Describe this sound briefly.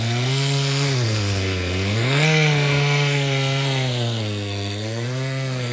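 Large two-stroke chainsaw cutting through trembesi wood at full throttle.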